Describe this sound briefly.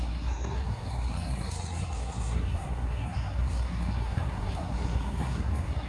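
Outdoor backyard ambience: a steady low rumble, with small birds chirping faintly and often throughout.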